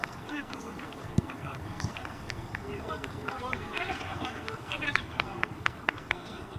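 Several people talking and calling out at once, overlapping, with a run of short sharp clicks between about four and a half and six and a half seconds in.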